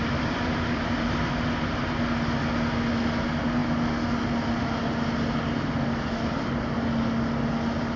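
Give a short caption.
Claas Jaguar 870 self-propelled forage harvester running under load while chopping maize. A steady engine-and-machinery drone with a strong low hum fades gradually as the machine moves away.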